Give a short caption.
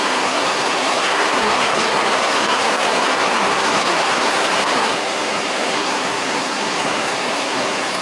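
Small rocky stream with water rushing over rocks.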